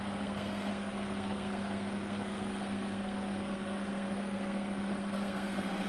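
Caterpillar D6R crawler bulldozer's diesel engine running at a steady, even hum while the machine pushes sand with its blade.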